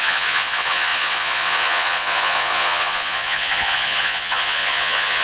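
Ice-chilled ghewar batter poured in a thin stream into very hot desi ghee in a deep pot, frying with a loud, steady crackling sizzle as the ghee froths up. Cold batter meeting very hot ghee is what sets the ghewar's lattice.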